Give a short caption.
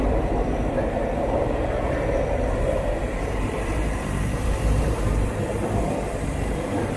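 Semi-truck engine running with a steady low rumble while the truck drives slowly, heard from inside the cab.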